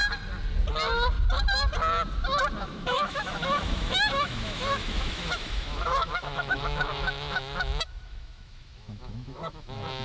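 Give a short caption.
Flock of Canada geese honking repeatedly as they glide in.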